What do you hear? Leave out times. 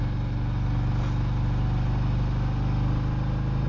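Harley-Davidson Road Glide's V-twin engine running under way on the road, heard from the rider's seat. Its pitch climbs and drops several times.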